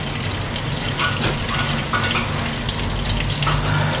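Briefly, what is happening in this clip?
Oil heating in a wok on a gas stove, giving a steady low sizzle with small crackles as it comes up to frying temperature.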